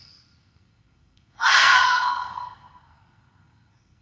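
A woman's long audible sigh, breathed out through the mouth about one and a half seconds in and trailing off over a second or so, after a faint breath at the start.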